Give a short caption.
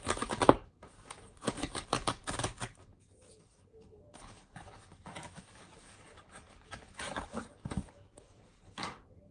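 Cardboard mailer box being torn open along its tear strip, its flap folded back and the boxed charger slid out: bursts of rough tearing, scraping and rustling cardboard.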